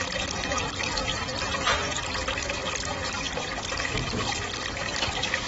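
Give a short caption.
Thin stream of water from a stone fountain's spout trickling steadily into a shallow stone basin.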